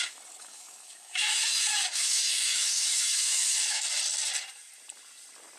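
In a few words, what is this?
elephant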